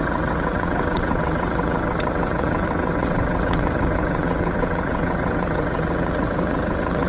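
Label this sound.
cicada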